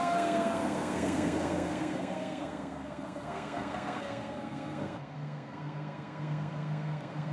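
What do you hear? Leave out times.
Fire engines responding: a siren winding down slowly from a high pitch, diesel engines passing.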